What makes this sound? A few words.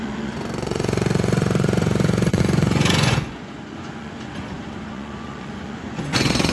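hydraulic hammer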